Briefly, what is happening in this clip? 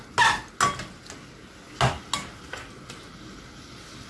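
A metal ladle knocks and scrapes against a frying pan as pieces of beef are stirred.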